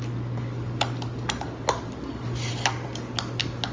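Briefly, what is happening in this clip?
Homemade glue-and-borax slime being stretched and kneaded by hand.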